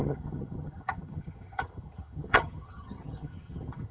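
Car hood being opened: a couple of light clicks as the safety latch under the front edge of a Lexus SUV's hood is worked, then a sharp, loud metal clunk about two and a half seconds in as the hood comes free and is raised. Wind rumbles on the microphone underneath.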